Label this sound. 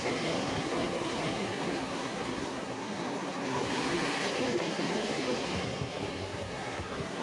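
water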